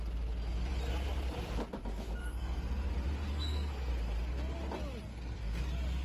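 Loaded Hino dump truck's diesel engine pulling under load as the truck crawls forward out of soft ground, a deep steady drone. A couple of sharp knocks about two seconds in.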